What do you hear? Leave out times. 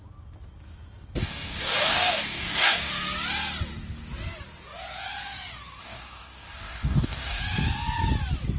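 FPV freestyle quadcopter's iFlight Xing brushless motors whining, the pitch sweeping up and down over and over as the throttle changes.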